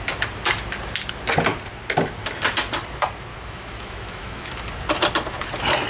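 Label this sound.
handling noise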